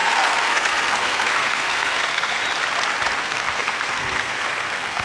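Large audience applauding steadily, with dense clapping that holds at an even level.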